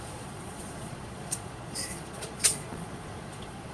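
A few light clicks and a brief squeak from lab equipment handled on a benchtop, the sharpest click a little past the middle, over steady room hum.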